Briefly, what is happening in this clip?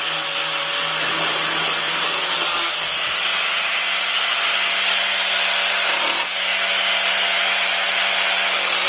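Handheld angle grinder grinding steel pieces, a steady whine over gritty grinding.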